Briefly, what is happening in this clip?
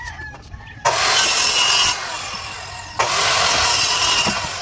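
Handheld circular saw cutting through a bamboo pole in two bursts.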